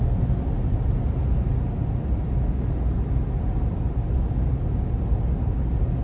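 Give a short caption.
Steady low rumble of road and engine noise heard inside a moving car.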